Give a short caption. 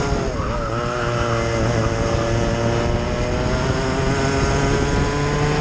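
Onboard sound of a racing kart's engine running hard.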